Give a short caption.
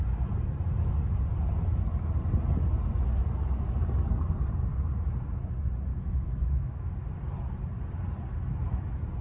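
Steady low rumble of a car driving at road speed, heard from inside the cabin: tyre, road and engine noise.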